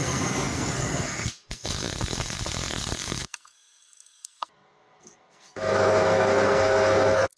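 Steel being ground on an abrasive wheel, a rough loud grinding noise for nearly four seconds with a brief break about one and a half seconds in. A quieter spell with a few light clicks follows, then about a second and a half of a power tool running steadily with a steady hum before it cuts off.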